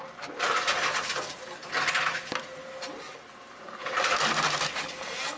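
Tomra T-series reverse vending machine taking in drink containers: its intake spins each container and carries it away in several loud whirring, clattering spells with quieter gaps between them.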